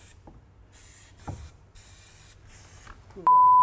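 Short, uneven hisses from an aerosol lubricant spray can that is running empty. About three and a half seconds in, a loud steady censor beep.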